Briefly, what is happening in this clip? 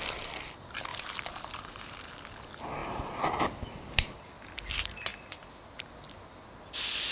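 Water poured through a wire-mesh strainer into a metal tray.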